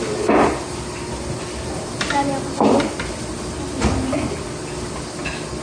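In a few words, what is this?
dishes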